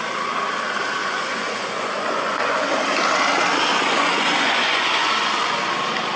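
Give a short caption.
A vehicle passing by.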